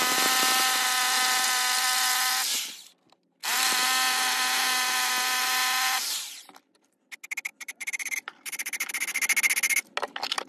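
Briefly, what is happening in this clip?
Cordless impact driver driving screws through a steel anchor plate into the wooden mudsill in two short runs.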